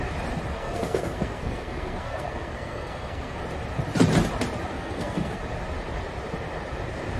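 Steady low rumble of a railway passenger carriage, with a brief clatter about four seconds in.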